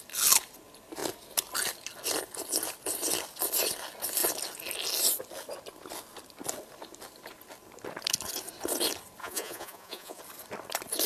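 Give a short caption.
Close-miked eating sounds: a person biting into and chewing glazed braised meat and raw red onion, with many irregular wet bites and sharp clicks.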